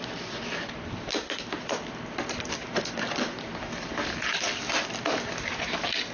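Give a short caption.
GoPro Hero retail packaging being torn open and handled by hand: cardboard and paper ripping.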